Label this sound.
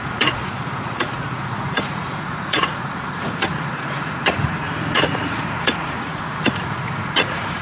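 pickaxe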